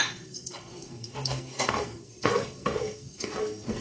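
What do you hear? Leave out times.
A spatula knocking and scraping against a nonstick cooking pot while stirring whole spices in oil.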